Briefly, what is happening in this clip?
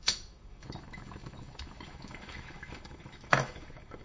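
A cup set down with a knock.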